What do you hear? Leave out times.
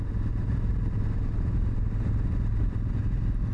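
Yamaha V-Star 1300's V-twin engine running steadily as the motorcycle cruises at road speed, with a constant low rumble and no change in pace.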